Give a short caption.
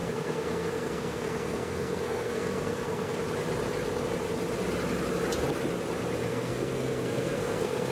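Off-road 4x4's engine running at low revs as it crawls up a rocky stream bed, its pitch rising and falling slightly.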